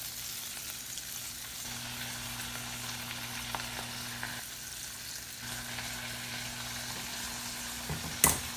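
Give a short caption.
Arctic surf clam pieces frying with garlic in butter and peanut oil in a small nonstick saucepan, stirred with a silicone spatula.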